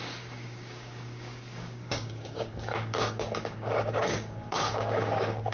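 Fingerboard (miniature finger skateboard) clacking and rolling on a desk: a run of irregular clicks and short scrapes starting about two seconds in, after a faint quiet hiss.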